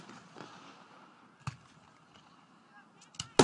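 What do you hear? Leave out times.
Aerial firework shells bursting overhead.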